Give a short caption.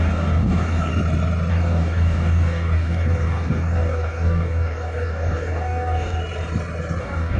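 Diesel engines of a tracked excavator and a farm tractor running steadily with a low hum.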